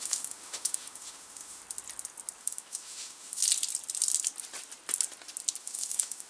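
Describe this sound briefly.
Cloth wiping down a freshly washed aluminium road bicycle.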